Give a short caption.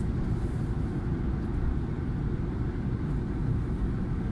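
Road noise inside a car's cabin at motorway speed: a steady low rumble of tyres and engine with a constant low hum.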